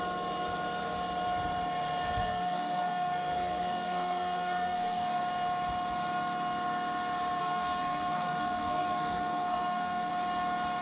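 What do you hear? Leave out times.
Electric RC helicopter, a T-Rex 500 with a four-blade rotor head, running under power: a steady high whine from the motor and gears over the whir of the rotor.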